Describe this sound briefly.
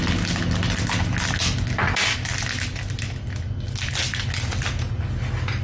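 Sharp metallic clicks and clinks of small clutch parts and tools being handled at a brush cutter's engine, with some crinkling.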